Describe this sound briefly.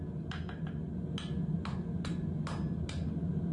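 Hand hammer striking hot coil-spring steel on an anvil while forging a knife blade.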